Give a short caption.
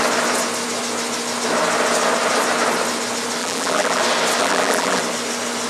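Shibaura floor-type horizontal boring mill running.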